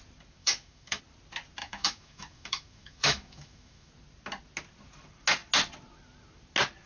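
Irregular sharp plastic clicks and knocks as the black plastic bottom cover of a Skantic VCR-LP (Philips N1700 clone) video recorder is worked loose by hand and its catches are pressed. The loudest knocks come about halfway through and around five and a half and six and a half seconds in.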